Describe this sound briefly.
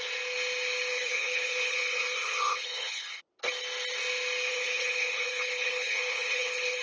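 Metal lathe running under cut as a hand-swung ball-turning radius tool shapes a rounded end on a bar, with a steady whine and cutting noise.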